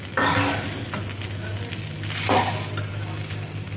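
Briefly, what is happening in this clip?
Vegetable pulao sizzling in a stainless steel kadai while a spatula stirs and scrapes through the rice.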